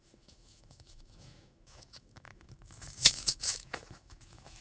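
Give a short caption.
Paper gum wrapper being torn open and unfolded by hand, crinkling and tearing in bursts.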